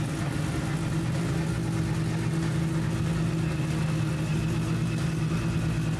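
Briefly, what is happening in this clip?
Modified race-car engine running at a steady idle, loud and even, with no revving.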